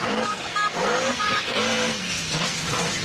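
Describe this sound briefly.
Rally cars' engines revving hard as they run past one after another. The engine note climbs and drops again and again through gear changes and lifts, with short breaks and cracks between gears.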